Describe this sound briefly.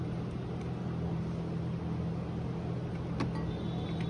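Steady mechanical hum with a low drone.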